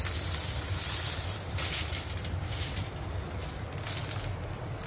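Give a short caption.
Salt and dry spice rub pattering onto aluminium foil and rustling against a beef shank as they are sprinkled over it and rubbed in by hand, in soft uneven spells of hiss.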